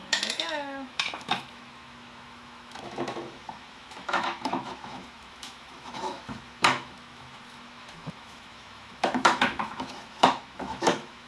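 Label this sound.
hammer and chisel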